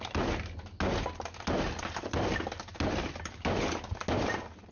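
A plastic Lightning McQueen toy car being smashed apart by a steady run of blows: about eight sharp hits, one every two-thirds of a second, each with a crack and clatter of breaking plastic.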